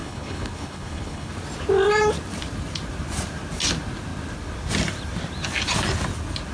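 A cat meows once, a short call about one and a half seconds in. Then come a few soft knocks and rustles from the fabric pop-up cat tent as the cat inside shifts about in it.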